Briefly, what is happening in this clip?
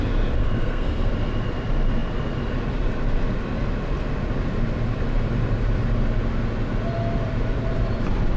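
New York City subway train heard from inside the car, its wheels and running gear rumbling steadily on the rails.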